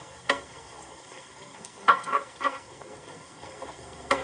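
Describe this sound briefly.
Potato fries deep-frying in hot oil in a black wok, a steady sizzle, while a metal spatula stirs them and clinks against the pan several times.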